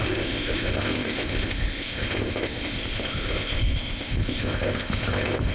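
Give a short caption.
Mountain bike's rear freehub buzzing as the rider coasts downhill on a dirt trail, over a steady low rumble of tyres on dirt and wind.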